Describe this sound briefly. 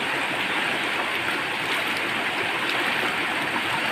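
Fast-flowing river rushing steadily.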